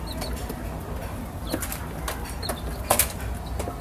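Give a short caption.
A rooster and two hens pecking rice off a concrete floor: sharp, irregular tapping clicks of beaks, with soft low clucking between them.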